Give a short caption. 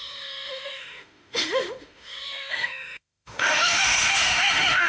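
A kitten meowing several times with a wavering pitch.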